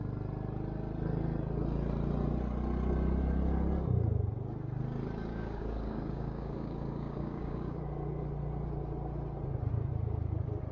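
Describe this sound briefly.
Small motor scooter engine running as it is ridden.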